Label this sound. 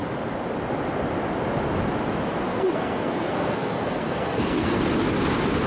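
surf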